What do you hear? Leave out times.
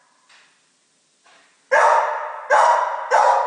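Golden retriever puppy barking.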